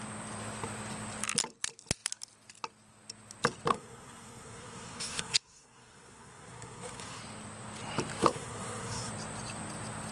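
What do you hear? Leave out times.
Tongue-and-groove pliers clamped on a plastic tube's welded end cap, clicking and clanking in scattered knocks as they are worked and other tools are handled, over a steady faint hum.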